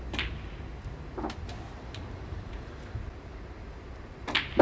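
Snooker balls clicking on the table: a cue tip striking the cue ball, then about a second later a sharp clack of ball hitting ball. Near the end another cue strike, followed a fraction of a second later by a louder clack of the cue ball hitting an object ball.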